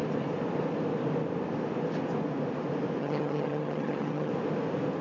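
Steady cabin noise of an Airbus A320-232 in flight, heard from a window seat over the wing: the drone of its IAE V2500 engines mixed with the rush of air past the fuselage, even and unbroken.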